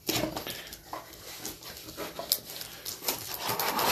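Handling noises: irregular rustling, crinkling and light knocks as a card in a plastic sleeve is taken out of a box.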